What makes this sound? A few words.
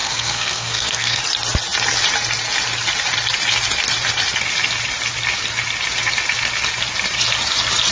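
frying fish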